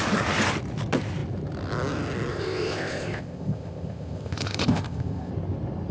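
Bag zipper pulled open in two long strokes, with a sharp click and a brief rustle as things are taken out, over the low steady rumble of a train.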